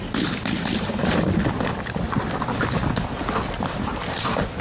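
Sharp cracks of a protection decoy's stick threatening a Belgian Malinois: a quick run of three about half a second in, softer knocks through the middle, and two more loud cracks near the end.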